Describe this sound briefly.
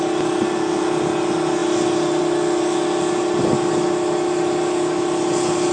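Sicard snowblower's Detroit Diesel 12V71 two-stroke V12 running at steady high revs under load as it blows snow into a dump truck: a constant droning engine note with a whine, heard from the cab of a vehicle following behind.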